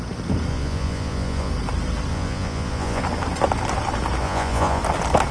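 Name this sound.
footsteps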